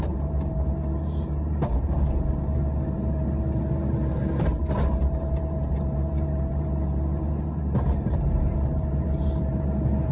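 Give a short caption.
Heavy-equipment diesel engine running steadily at working speed, its pitch shifting slightly now and then, with a few scattered sharp knocks.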